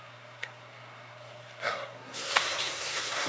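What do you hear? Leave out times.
Two heavy breaths from a man whose mouth is burning from a bite of ghost pepper.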